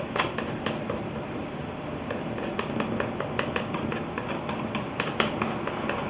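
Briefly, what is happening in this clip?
Palette knife scraping and dabbing oil paint onto a stretched canvas.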